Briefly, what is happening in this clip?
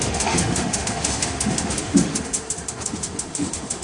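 CSX diesel freight locomotive running as the train moves through a grade crossing, with the crossing bell dinging rapidly and evenly over the low engine hum.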